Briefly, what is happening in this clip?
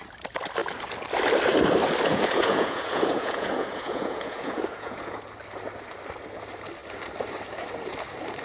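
Water splashing and sloshing as retrievers wade and swim through shallow flood water.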